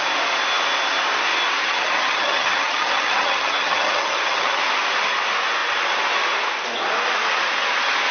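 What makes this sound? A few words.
vacuum cleaner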